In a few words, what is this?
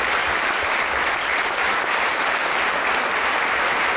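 audience applause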